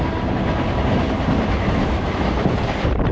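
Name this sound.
train horn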